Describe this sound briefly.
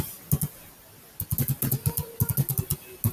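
Typing on a computer keyboard.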